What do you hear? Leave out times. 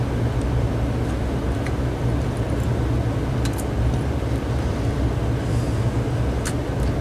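Steady low background rumble, with a few small, sharp clicks of plastic cordless-phone handset parts being handled.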